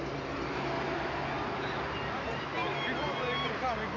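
A vehicle engine running steadily over outdoor traffic noise, its low hum fading out about three seconds in, with distant voices near the end.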